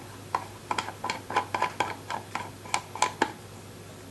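Light, irregular metal clicks and ticks, about a dozen over three seconds, as a Kayfun Lite rebuildable atomizer is screwed by hand onto an ohm meter's threaded connector to read its coil's resistance.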